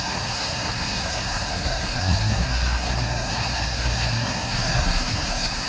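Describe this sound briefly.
Steady rain falling, an even hiss with a few brief low rumbles mixed in.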